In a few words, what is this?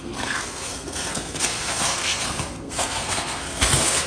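paper drape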